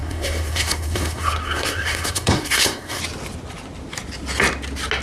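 Paper banknotes and a paper envelope rustling and crinkling in a few short, scattered handling sounds as bills are slid into a cash envelope.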